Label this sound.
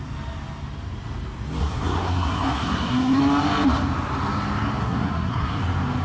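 car engine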